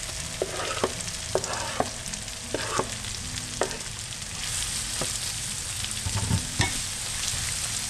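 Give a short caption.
Chopped lobster sizzling in a frying pan of butter, garlic and onion, with utensils clicking and scraping as the pieces are pushed off a cutting board and stirred.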